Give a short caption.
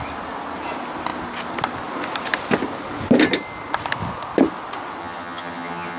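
Footsteps and knocks on timber deck boards.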